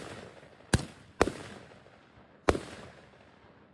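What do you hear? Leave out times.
Consumer aerial fireworks going off, a string of sharp bangs as shots launch and burst.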